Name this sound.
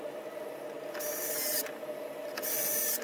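electric screwdriver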